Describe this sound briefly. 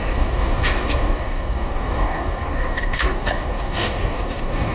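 Joker Nessmuk knife blade cutting into wood, faintly.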